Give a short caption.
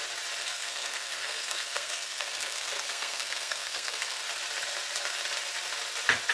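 Chopped onion-flower stalks sizzling steadily as they fry in a nonstick pot, stirred with a wooden spatula.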